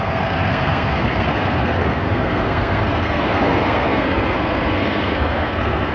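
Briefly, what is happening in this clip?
Jet airliner taking off: a steady engine roar throughout.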